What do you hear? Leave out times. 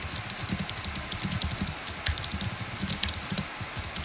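Fingertips tapping quickly on a smartphone's touchscreen, picked up close by the phone's own microphone as a run of sharp clicks and dull knocks like typing.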